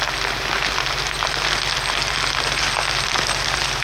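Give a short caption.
Large building fire burning hard: a continuous crackling hiss of flames with many sharp, irregular pops and snaps.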